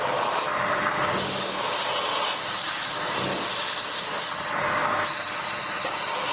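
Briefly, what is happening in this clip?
Wood lathe turning a wooden goblet blank while a hand-held turning tool cuts into the spinning wood: a steady scraping hiss that shifts abruptly in tone several times.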